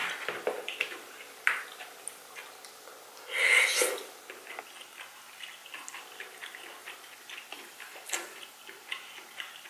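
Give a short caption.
Chewing food with the mouth closed: many soft, wet mouth clicks.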